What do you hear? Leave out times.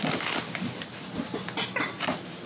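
African grey parrot chicks shuffling on a paper pad: short, scratchy taps and rustles of their feet and bodies on the paper, coming irregularly.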